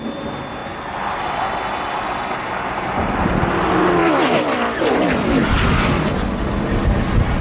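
A pack of NASCAR stock cars' V8 engines at racing speed, the noise growing louder. From about three seconds in, several engine notes slide downward in pitch as the pack crashes into the wall. Sharp knocks of impact come near the end.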